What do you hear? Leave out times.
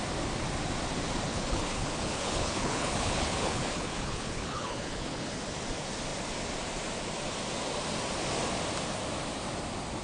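Ocean surf breaking on a sandy beach.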